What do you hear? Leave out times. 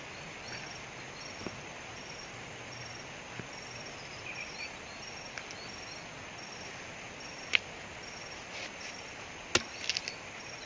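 Irregular sharp chopping strikes of a hand tool hacking at a tree stump and its roots in the soil, about a dozen spread out with long gaps.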